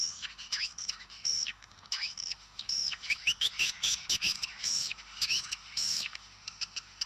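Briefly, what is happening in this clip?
Swiftlets twittering and chirping in a dense, rapid chorus with sharp clicks, the kind of swiftlet call recording played to lure swiftlets into nesting houses.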